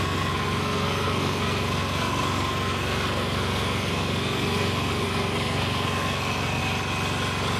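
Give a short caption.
186FA single-cylinder air-cooled diesel engine running steadily on citronella torch fuel, with leftover lamp oil still being purged from its fuel line.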